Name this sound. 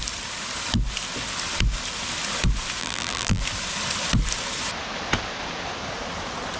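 chopping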